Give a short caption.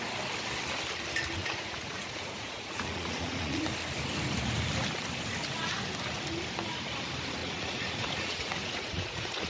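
Steady rain falling, an even hiss of water.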